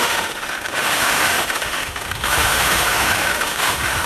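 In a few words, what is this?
skis on snow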